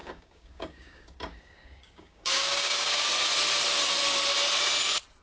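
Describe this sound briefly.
Angle grinder with a cutting disc slicing through a steel repair strip, throwing sparks, with a wavering whine.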